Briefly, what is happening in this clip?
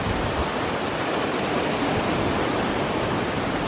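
Ocean surf breaking and washing over a rocky shore.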